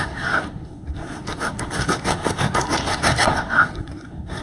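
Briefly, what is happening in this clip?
Kitchen knife sawing through pineapple skin and flesh against a plastic cutting board, in bursts of scraping strokes with short pauses between them.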